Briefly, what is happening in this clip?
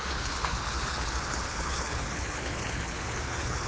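Gentle rain falling on forest leaves, a steady hiss of many small drops.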